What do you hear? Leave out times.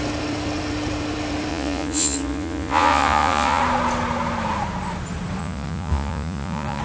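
Motor vehicle engine running.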